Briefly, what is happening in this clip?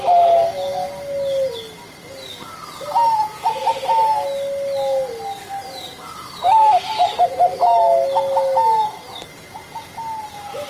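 Bangkok-type zebra dove (perkutut) cooing over and over.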